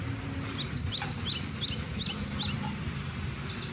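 A songbird singing a quick phrase of short, high, downward-sweeping chirps that alternate between two pitches. The phrase repeats about six times, starting about a second in and lasting about two seconds, over a steady low background rumble.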